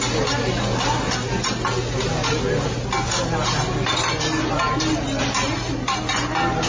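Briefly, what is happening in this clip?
Metal spatulas scraping and clacking on a hot teppanyaki griddle while fried rice sizzles: a steady hiss under rapid, irregular sharp clacks.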